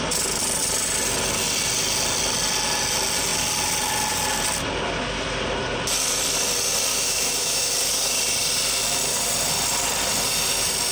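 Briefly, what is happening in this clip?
Wood lathe running with a grit-coated metal abrasive plate held against the spinning wooden cone, a loud, steady grinding of grit on wood.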